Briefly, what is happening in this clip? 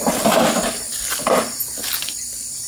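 Soft, irregular footsteps on a wet dirt road, with a steady high chirring of crickets behind.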